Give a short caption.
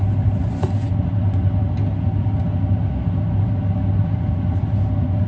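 Ground meat sizzling as it fries in a hot frying pan over a gas burner.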